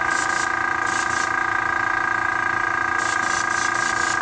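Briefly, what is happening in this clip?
An airbrush spraying paint in many short on-off bursts of hiss as the trigger is worked. Under it runs the steady, constant-pitched whine of the airbrush compressor.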